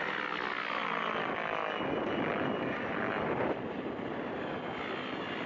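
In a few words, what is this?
RC helicopter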